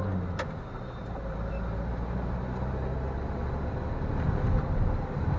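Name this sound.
car interior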